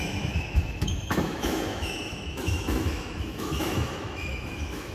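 Squash rally: the ball cracks off the rackets and smacks into the court walls and floor every half-second to a second. Short high squeaks, typical of court shoes on the wooden floor, come between the hits.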